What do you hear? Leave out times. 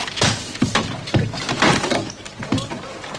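A room being searched: irregular wooden knocks, thumps and bangs as things are moved about and opened.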